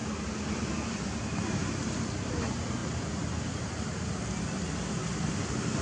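Steady low rumbling outdoor background noise, with no distinct events.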